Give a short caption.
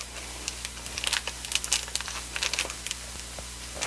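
Clear plastic packaging sleeve crinkling as a paper-toy sheet is handled.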